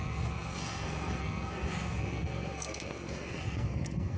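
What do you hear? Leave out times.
Wind rumbling on the microphone while someone walks to a car.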